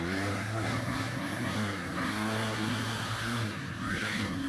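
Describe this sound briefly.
Yamaha Blaster ATV's single-cylinder two-stroke engine running under throttle while riding, its revs falling and climbing again a few times, with wind and rushing noise over it.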